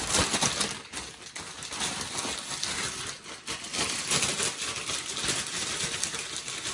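Plastic bag holding beef cubes, flour and seasoning shaken hard to coat the meat, with rapid, irregular crinkling and rustling of the plastic throughout.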